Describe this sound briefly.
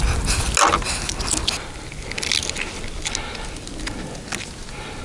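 A knife blade working in a block of ballistic gelatin to dig out a fired bullet: small clicks and scrapes.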